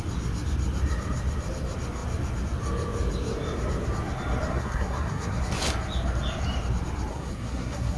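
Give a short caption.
Red coloured pencil shading on paper: a faint, steady scratching of the pencil lead rubbing over the page.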